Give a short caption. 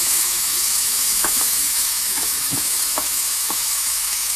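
Beefburgers and banana slices sizzling steadily in a frying pan on high heat, frying in the burgers' own grease with no oil.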